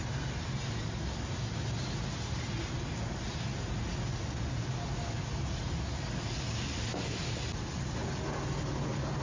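Steady restaurant noise at a grill counter: a low hum with an even hiss over it and faint voices in the background. The hiss swells briefly about six and a half seconds in.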